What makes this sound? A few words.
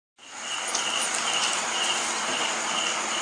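insect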